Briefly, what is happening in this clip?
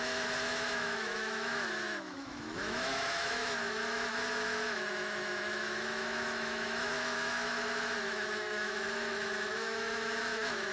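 Racing quadcopter's electric motors and propellers whining loud and steady, the pitch dipping and climbing again several times with the throttle.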